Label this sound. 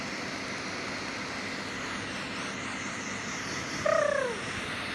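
laser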